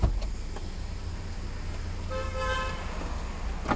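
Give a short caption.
Power window motors of a 2013 Kia running the glass up and down several times.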